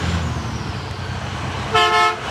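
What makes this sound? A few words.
truck horn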